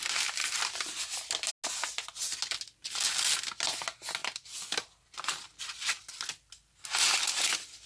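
Stiff, wrinkled coffee-dyed paper envelopes, dried in the oven, crinkling and rustling as a hand presses and shuffles them, in uneven spells with brief pauses.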